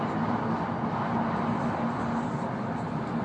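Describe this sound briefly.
Running noise of a W7-series Shinkansen heard inside the passenger cabin at speed: a steady rushing noise with a low hum.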